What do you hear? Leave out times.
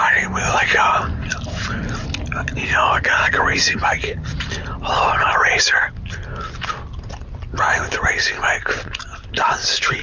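Gum chewed close to the microphone, with many short wet clicks and smacks throughout, between spells of soft whispered talk.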